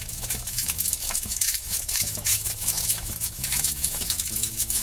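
Thin foil wrapper crinkling and rustling as it is peeled off a Chupa Chups chocolate ball by hand, a continuous run of quick crackles.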